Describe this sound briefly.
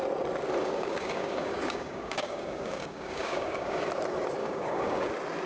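Skateboard wheels rolling over rough concrete, with several sharp cracks of the board striking the ground.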